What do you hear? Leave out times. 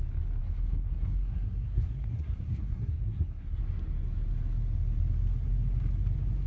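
Steady low rumble of a car driving, heard from inside the cabin, with the tyres running on a wet, slushy road.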